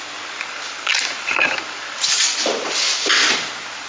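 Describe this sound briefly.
Handling noise from a hand-held compact camera on a small tripod grip: scattered rustles and a few sharp clicks and knocks as it is moved about, in a small room.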